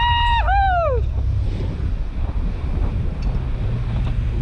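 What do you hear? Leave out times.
Wind rumbling on the microphone of a rider's camera on a moving bicycle.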